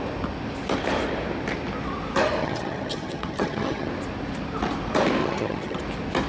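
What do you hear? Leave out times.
Tennis rally of groundstrokes.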